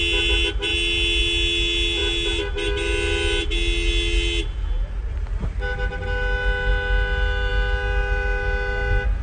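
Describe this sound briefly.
Several car horns honking together in a long, held chorus of different pitches, with a few brief gaps.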